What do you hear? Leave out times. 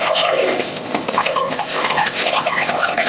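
A small animal making a run of short squeaky calls that glide up and down in pitch.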